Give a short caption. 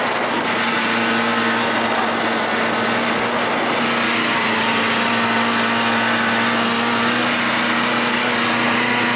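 Snowmobile engine running under way.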